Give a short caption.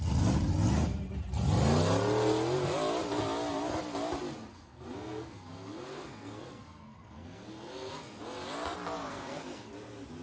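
A rock bouncer's engine revving hard in short repeated bursts as it claws up a steep rock climb.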